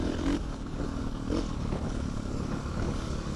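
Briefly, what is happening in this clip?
KTM 500 EXC-F single-cylinder four-stroke dirt bike engine running under the rider, revving up and down through the gears on a trail ride.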